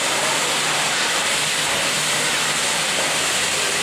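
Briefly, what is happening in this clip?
LNER Class A4 Pacific steam locomotive 60019 'Bittern' standing at rest, its steam hissing steadily, with a low steady hum beneath.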